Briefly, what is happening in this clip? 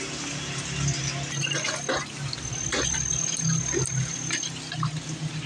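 Rain dripping and pattering on wet ground and leaves.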